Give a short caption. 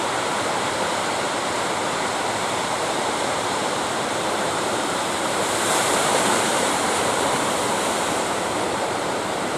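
Heavy ocean surf breaking continuously.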